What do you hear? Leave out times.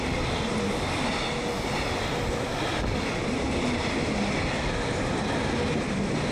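Container freight train running through a station at speed: steady loud rumble and clatter of the container wagons passing close by, with a few sharp knocks from the wheels.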